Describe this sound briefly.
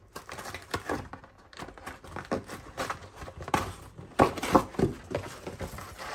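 Cardboard pizza box being torn open and handled, with crinkling of the plastic film around the frozen pizza.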